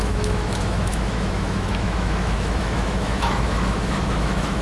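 EMD GP38-2 diesel-electric locomotives with 16-cylinder two-stroke EMD 645 engines running as the local train moves slowly, a steady low engine drone. There are a few faint clicks from the train.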